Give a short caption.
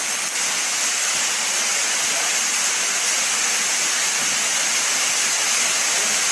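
Steady rain falling, an even, unbroken rush of noise.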